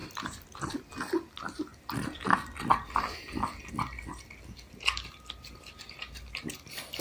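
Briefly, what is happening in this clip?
French bulldog licking and chewing ice cream from a glass dish: a steady run of quick, irregular wet smacks and chewing sounds.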